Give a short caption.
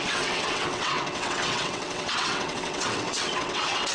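Automatic thermocouple paper tube assembling machine running: a loud, steady mechanical din full of rapid, irregular knocks and clatter over a steady hum.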